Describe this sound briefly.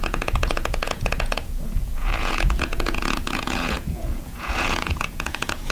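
Dry cornstarch powder squeaking and crunching as it is chewed, in three bouts of rapid fine crackles with short pauses between.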